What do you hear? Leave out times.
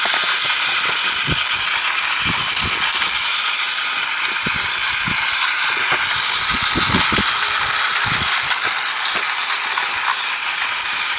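Battery-powered Tomy Plarail toy train running along plastic track, its small motor and gears whirring steadily with light clicks and rattles.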